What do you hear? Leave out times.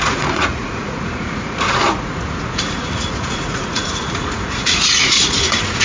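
Metal tape measure being handled and its tape reeled in.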